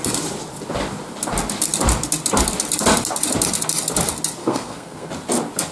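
Small metal whisk clinking and scraping against the inside of a mug as hot chocolate is stirred, in irregular strokes that thin out near the end.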